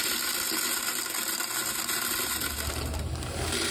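Reese's Pieces pouring from a bag into a clear plastic candy-machine canister: a dense rattle of small hard-shelled candies hitting the plastic and each other. It eases off about three seconds in and picks up again near the end.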